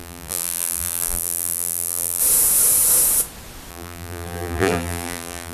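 Airbrush spraying paint in one hissing burst of about three seconds, then two short knocks near the end.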